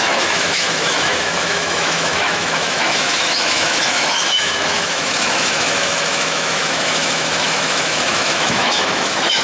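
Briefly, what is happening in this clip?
Hydraulic excavator's diesel engine running under load while its demolition crusher jaws grab and break concrete, with irregular knocks and the clatter of concrete chunks and rubble.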